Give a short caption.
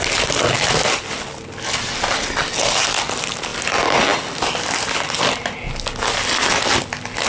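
Black plastic bag wrapping crinkling and rustling as it is handled and cut away from a cardboard box with a knife, in irregular louder bursts.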